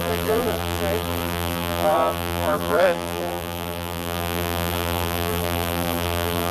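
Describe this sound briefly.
Steady noise of distillery machinery and air handling on the production floor.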